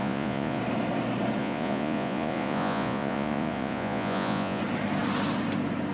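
Steady road and engine noise heard inside a moving car's cabin, a low even hum under a noisy hiss. A few brief hissy swells rise above it.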